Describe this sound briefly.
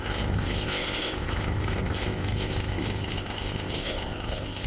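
Diesel tractor engine running as it pulls a tine cultivator through dry, stony soil.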